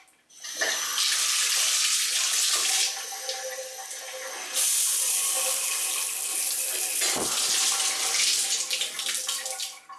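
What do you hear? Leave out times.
Water running hard from a bath-shower tap into a tiled bathtub, with a steady loud rush.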